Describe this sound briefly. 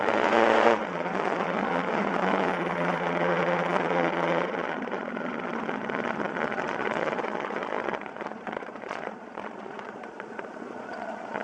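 Yamaha Fazer YS250's single-cylinder four-stroke engine under way, heard from the rider's seat over wind rush.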